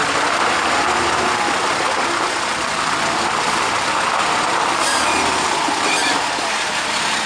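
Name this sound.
fire truck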